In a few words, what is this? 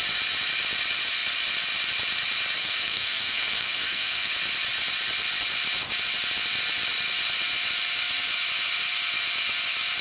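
milling machine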